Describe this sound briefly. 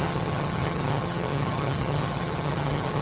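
Steady background hum and hiss like a fan or air conditioner, with a low electrical hum and a faint steady high tone.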